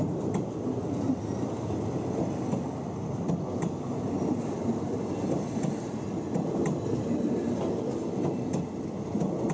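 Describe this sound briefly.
State Railway of Thailand passenger coaches rolling past close by, a steady rumble of wheels on rails with scattered faint clicks.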